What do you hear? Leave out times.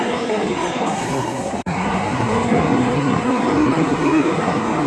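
Nuremberg U-Bahn metro trains running through an underground station, with an electric motor whine over the rumble of the running gear.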